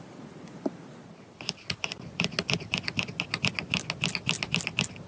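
Quick, light metallic clicking, several clicks a second and unevenly spaced, starting about one and a half seconds in: the hand-worked spring plunger of a miniature brass oil can's pump being pumped on test.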